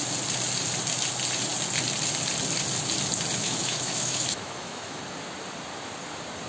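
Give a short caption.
Heavy rain pelting a wet paved surface and puddles: a dense hiss with fine drop splashes.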